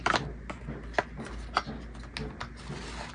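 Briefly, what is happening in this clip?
Irregular clicks, taps and light knocks of hands handling small plastic GoPro mounts among the dividers of a zippered accessory case.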